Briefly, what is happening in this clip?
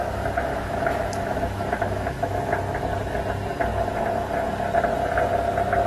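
Electric boiler of a model steam boat under steam, with a steady hum and fast, irregular light ticking.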